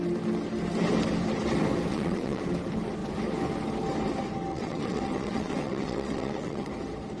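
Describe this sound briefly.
Rain pattering on a car's windshield, heard from inside the car, over the low, steady rumble of the engine idling. The noise swells and eases by turns.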